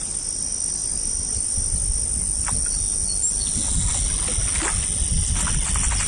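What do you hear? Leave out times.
Open-air ambience by a reservoir: a steady high-pitched drone under a low wind rumble, with scattered rustles and clicks in the grass.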